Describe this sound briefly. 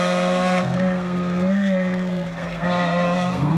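Rally car engines at high revs on a tarmac stage, several clips in a row.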